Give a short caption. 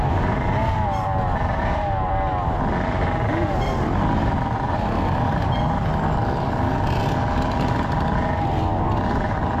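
Yamaha dirt bike engine running while riding, its pitch wavering up and down with the throttle. Heavy wind buffets the helmet-mounted microphone.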